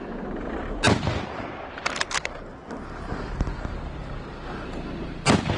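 Two loud gunshots about four and a half seconds apart, each trailing off in an echo, with a few short sharp clicks in between.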